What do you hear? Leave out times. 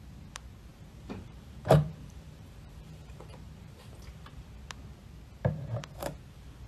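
A plastic water bottle being handled and drunk from.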